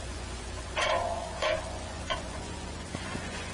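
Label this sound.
clicks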